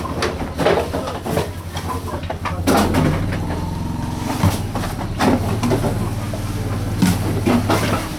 Parque Santander., Cra., Mompós, Bolívar, Colombia - Bodega de reciclaje
En la bodega de reciclaje de Mompox, una máquina compacta el material que traen reciclados del pueblo y de poblaciones cercanas.